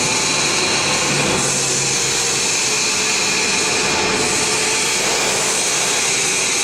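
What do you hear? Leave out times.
Paper egg tray making machine line running: steady mechanical noise with a low hum, from the drying line and tray conveyor at work.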